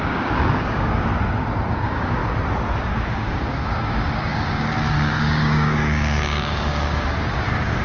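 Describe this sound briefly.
City road traffic: a steady rumble of engines and tyres.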